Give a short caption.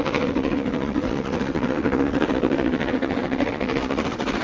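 Somerset and Dorset 7F 2-8-0 steam locomotive working a passenger train past, loud and steady.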